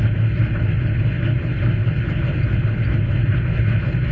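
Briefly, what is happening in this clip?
Steady rumble of wind on the microphone of a bicycle-mounted camera, with tyre noise from the bike rolling along a tarmac path. It runs unbroken and loud, with the weight in a low drone.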